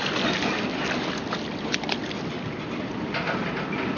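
Steady rumble of a fishing boat on open water, with wind buffeting the microphone and a few sharp clicks about one and a half seconds in.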